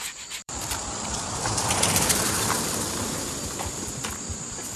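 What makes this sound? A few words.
rubbing, insects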